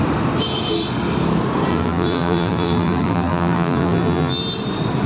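City road traffic noise: a steady wash of engines and tyres, with faint high-pitched tones coming and going several times.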